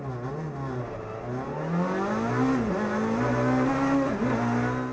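Rally racing car engine heard from inside the cabin, revving hard as the car accelerates. Its pitch climbs and drops briefly twice at gear changes.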